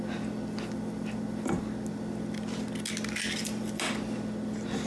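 A few light clicks and taps of kitchen handling as an egg is separated by hand over a stainless steel mixing bowl, over a steady low hum.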